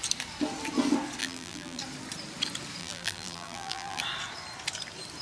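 Eating by hand from banana leaves: scattered sharp clicks of lip smacks and fingers working food on the leaves, with two short vocal sounds, a lower one about half a second in and a higher one about four seconds in.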